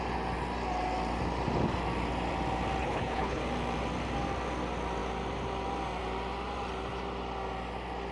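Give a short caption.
Massey Ferguson 375 tractor's four-cylinder diesel engine running steadily under load while pulling a spring-tine cultivator through dry soil. It grows louder as it draws near.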